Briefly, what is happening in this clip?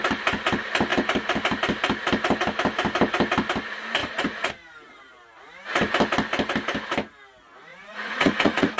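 Nerf Rival Nemesis blaster firing foam balls fully automatic in rapid bursts of shots, several bursts with short pauses between them.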